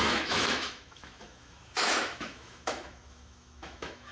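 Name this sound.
power tool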